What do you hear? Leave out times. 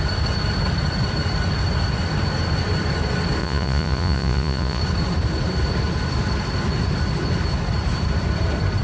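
Slow freight train of empty flatcars rolling past close by.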